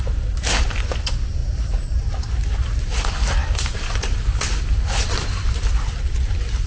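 Sticks and brush snapping and crackling as they are handled, about ten sharp irregular cracks over a steady low rumble.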